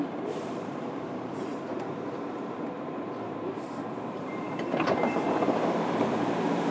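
Onboard running sound inside a JR Kyushu 103 series 1500 motor car in a subway tunnel: a steady rumble of wheels and traction motors. It grows louder about four and a half seconds in, with a clatter of wheels over rail joints.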